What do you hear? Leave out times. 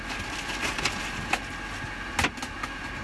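A steady mechanical drone runs underneath, with a few sharp knocks and clicks from objects being handled in a small van kitchen.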